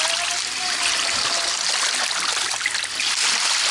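Shallow water washing and trickling over a rocky shore, a steady fizzing wash that swells louder about three and a half seconds in, then fades toward the end.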